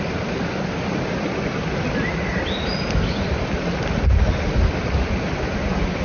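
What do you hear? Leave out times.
A stream running steadily, with a few short bird chirps.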